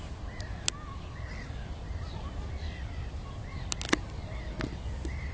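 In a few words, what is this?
birds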